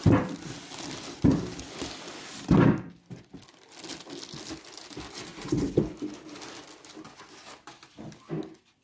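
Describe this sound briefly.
Clear plastic wrapping bag crinkling and rustling as it is handled and pulled off a computer monitor, along with the monitor and foam packing blocks being lifted out of a cardboard box. Several sharp knocks break in.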